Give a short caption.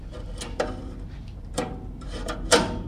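Small metallic clicks and clinks of a bolt and nut being fitted by hand to the steel connecting plate and link bar of a pool table's lock mechanism.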